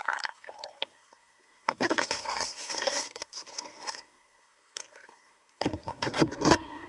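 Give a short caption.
Underwater audio from a camera submerged in a river.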